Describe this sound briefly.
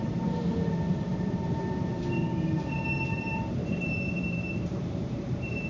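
Singapore MRT train heard from inside a car by the doors: steady motor hum and wheel noise as it slows into a station.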